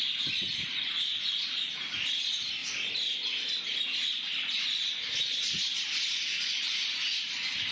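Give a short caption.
A flock of budgerigars chattering, warbling and squawking together in a steady, dense din.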